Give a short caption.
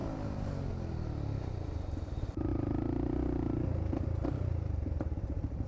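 Motorcycle engine running.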